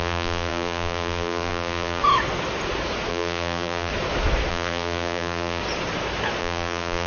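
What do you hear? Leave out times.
Outdoor lakeside ambience: a steady rushing wash of noise.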